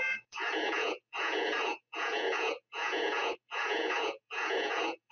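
A voice making about nine evenly spaced breathy huffs with no pitch to them, about one and a half a second, with short silences between.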